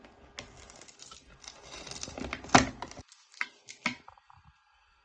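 Clear plastic tape being peeled off a mini fridge's plastic door shelf: a tearing, crinkling rasp of about two and a half seconds that grows louder and ends with a sharp crack, followed by a few light clicks.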